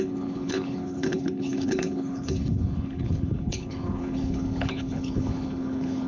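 Metal strap buckles and clips on a rebreather's cylinder straps clicking and clinking in irregular taps as an oxygen cylinder is strapped on, over a steady low hum.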